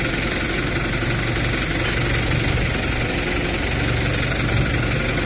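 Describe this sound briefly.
An engine idling steadily, a low hum that holds one pitch.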